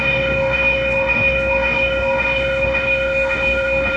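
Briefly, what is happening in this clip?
Railroad grade-crossing warning bell ringing steadily as one sustained ringing tone with overtones, while the crossing lights flash and the gate is down.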